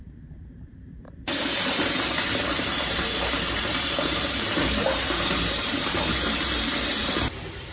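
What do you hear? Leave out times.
Water running from a bathtub tap into a filling tub.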